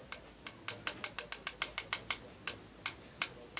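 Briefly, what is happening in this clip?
A finger tapping at a homemade earphone-cable microphone to test it.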